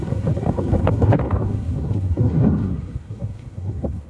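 Wind buffeting the microphone in irregular gusts, with indistinct voices in the background.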